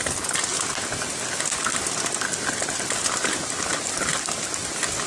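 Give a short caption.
Campfire crackling around a percolator coffee pot perking on the fire.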